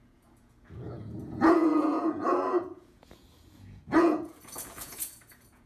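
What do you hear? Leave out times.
Young bloodhound barking in deep, drawn-out barks, about nine of them in clusters with pauses between. This is a protective, aggressive reaction to a stranger in the house.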